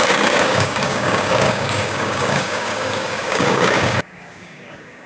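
Bosch electric hand mixer running with its beaters in a thin flour batter in a plastic bowl, then switched off and cutting out suddenly about three and a half seconds in.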